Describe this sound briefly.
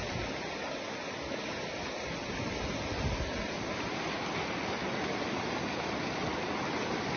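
Flood-swollen river rushing over rocks: a steady noise of fast water.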